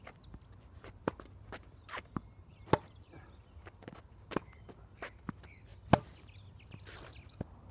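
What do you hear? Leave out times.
Tennis rally.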